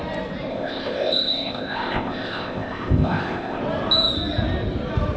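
Referee's whistle, two short blasts about three seconds apart, the second louder, over voices echoing in a gym.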